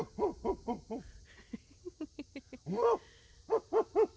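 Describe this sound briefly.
A man imitating a howler monkey's call with his hands cupped at his mouth.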